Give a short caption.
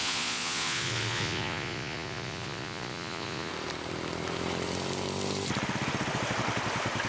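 Cars driving through deep floodwater on a road, passing in two or three swells of splashing spray with engine hum rising and falling.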